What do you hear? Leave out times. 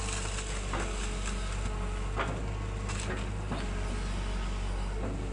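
Hitachi hydraulic excavator running steadily under work, a constant engine hum with a steady tone over it, while the bucket digs mud out of a ditch and dumps it on the bank, with sharp knocks and clanks now and then.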